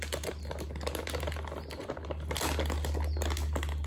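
Clear plastic zip bags crinkling as duct tape is folded over and pressed onto their rims by hand: many small irregular crackles, with one louder crackle about two and a half seconds in.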